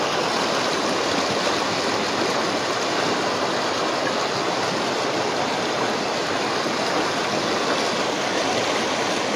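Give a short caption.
Muddy Manu River floodwater rushing fast over flooded land in a strong current, a steady, churning roar of water.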